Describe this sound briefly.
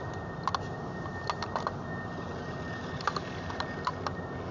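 Light rain, single drops ticking irregularly on the vehicle's body, about eight sharp ticks, over a steady low rumble.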